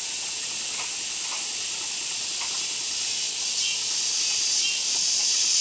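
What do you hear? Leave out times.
Insects, such as crickets, trilling in a steady high-pitched chorus.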